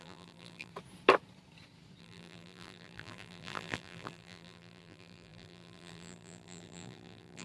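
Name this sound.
water splashing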